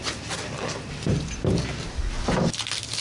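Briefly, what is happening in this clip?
Creality Ender-5 S1 3D printer parts being unpacked by hand: foam packing and metal frame pieces lifted out and set down on a table, with scattered knocks and clicks.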